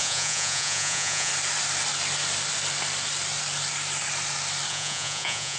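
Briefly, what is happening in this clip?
Small whole fish going onto a hot oiled iron tawa.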